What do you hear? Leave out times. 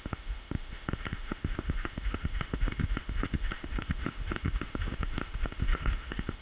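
Camera mount knocking and rubbing on a dog's back as it moves.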